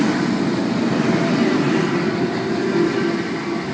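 Sydney Trains C-set double-deck electric train pulling out of the platform, its cars rolling past with a steady rumble that eases off a little near the end as the last car goes by.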